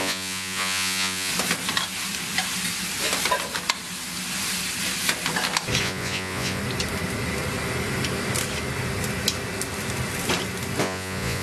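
Sliced onion, carrot, wood ear mushroom and green onion sizzling as they are stir-fried in a wok, with a metal spoon scraping and clicking against the pan. About halfway through, the sound turns to a steadier, deeper rumble of water boiling hard on a gas burner.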